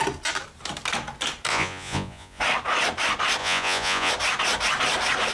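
Hand sanding the edge of a thin plywood template with a small abrasive block: from about two and a half seconds in, steady back-and-forth rasping strokes about four a second. Before that, a few irregular scrapes and knocks as the thin plywood pieces are handled.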